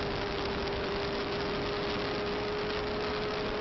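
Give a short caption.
Yamaha FZR400's inline-four engine at high revs, heard from an onboard camera over a constant rush of wind and engine noise. The engine note holds high and climbs slowly for most of the stretch.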